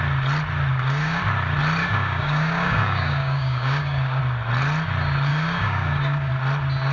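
NASCAR stock car V8 engines revving, the pitch climbing and dropping again about once a second.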